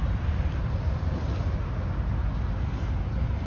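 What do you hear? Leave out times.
A crow cawing.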